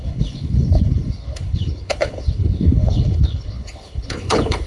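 Small birds chirping over and over, with a few sharp clicks and low thumps of screwdriver work at an engine's ignition coil connector. The loudest click comes near the end.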